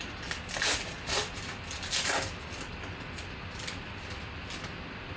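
Shiny foil wrapper of a 2011 Panini Gridiron Gear football card pack being torn open and crinkled by hand: four short crackling tears in the first half, then only a few faint rustles as the cards come out.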